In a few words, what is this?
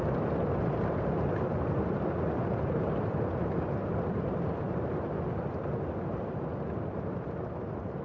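background noise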